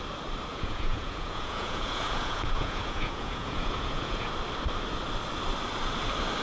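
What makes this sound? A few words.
surf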